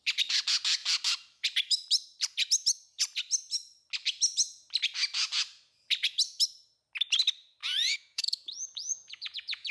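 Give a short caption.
Long-tailed shrike (pentet) singing agitatedly in long, rapid bursts.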